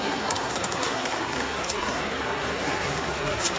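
Steady rushing noise on the microphone, with scattered light clicks and taps.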